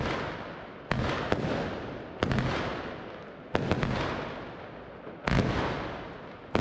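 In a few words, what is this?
fireworks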